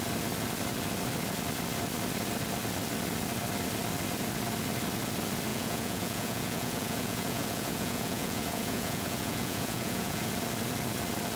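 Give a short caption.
Full-scale 3D-printed Rotating Detonation Rocket Engine combustor firing on a test stand: a loud, steady, unchanging rush of noise with a faint steady tone running through it.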